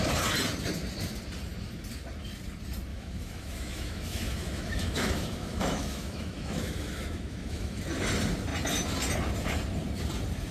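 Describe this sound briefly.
Freight train of tank cars and covered hoppers rolling past close by: a steady low rumble of wheels on rail, with clicks and clanks as the wheels cross rail joints.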